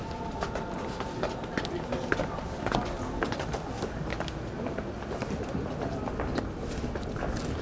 Berlin Ostkreuz - station ambience, steps on stairs
Berlin Ostkreuz, traffic cross, steps on stairs, station ambience